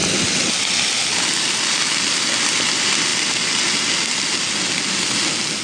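Pot of water at a rolling boil on a portable gas camp stove: steady bubbling hiss, fading out near the end.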